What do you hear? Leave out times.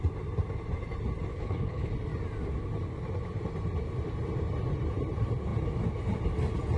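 Indian Railways passenger coaches rolling past close by at steady speed: a continuous rumble with wheels clattering rapidly over rail joints.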